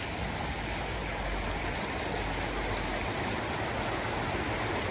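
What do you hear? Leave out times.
Steady rush of running water, growing slightly louder over the stretch.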